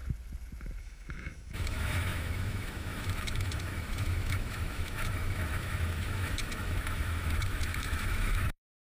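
Wind rushing over a helmet-camera microphone and skis scraping through chopped snow on a downhill run, with scattered clicks. It jumps louder about two seconds in and cuts off suddenly near the end.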